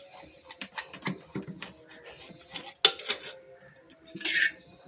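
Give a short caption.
Irregular clinks, knocks and scrapes of a knife against metal dishes and vessels while fish is being cleaned.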